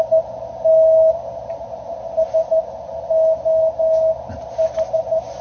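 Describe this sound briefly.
Morse code (CW) signal heard through a QRP Labs QCX transceiver receiving on the 40 m band: a single tone of about 700 Hz keyed into short and long marks over a narrow band of receiver hiss. It is another station sending its exchange while the radio decodes it.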